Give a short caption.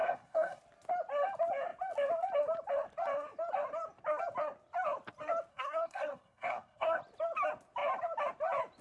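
Beagles baying on a rabbit's trail, a rapid, overlapping string of hound barks.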